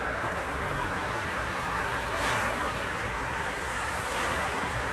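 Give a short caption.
Steady road noise of a car driving at highway speed: tyre roar and engine drone, unbroken and even.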